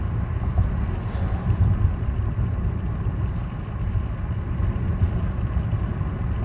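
Steady low rumble of a moving car, heard from inside the cabin: engine and road noise with no speech.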